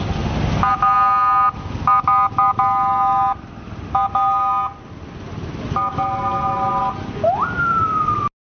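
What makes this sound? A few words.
vehicle horn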